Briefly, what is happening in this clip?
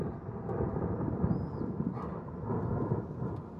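Thunder rolling.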